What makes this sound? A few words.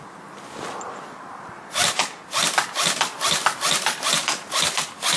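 airsoft gun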